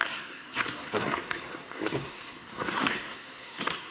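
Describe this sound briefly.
Footsteps and scuffs on rock.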